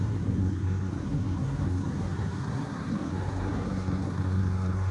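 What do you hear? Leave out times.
Riding lawn mower's engine running steadily as the mower drives across the yard.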